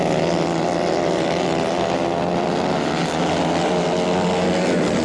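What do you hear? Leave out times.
Several 150 cc racing kart engines running together at high revs, their overlapping pitches rising and falling as the karts accelerate out of and lift into the corners.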